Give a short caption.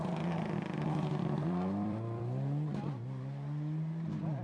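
Subaru Impreza rally car's flat-four engine driven hard through corners: the revs climb and drop again and again as it shifts gears and lifts off. The sound breaks off abruptly a few times and picks up on another pass.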